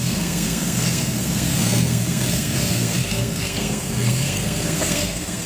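Toyota pickup's engine running and revving unevenly as the truck crawls up a rocky, muddy trail.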